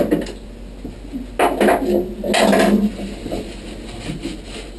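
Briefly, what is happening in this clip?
Clattering and knocking of hard items being handled, in three bursts.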